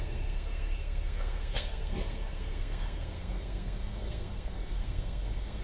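Steady low rumble of a double-decker bus's engine and running gear, heard from inside the upper deck, with a short sharp hiss about one and a half seconds in.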